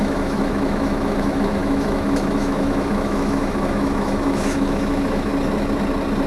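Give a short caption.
Mercedes-Benz Citaro Facelift city bus engine idling with a steady hum.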